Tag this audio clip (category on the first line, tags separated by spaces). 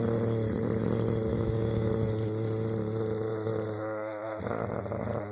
Speech > Solo speech
angry annoyed frustration grr grumpy human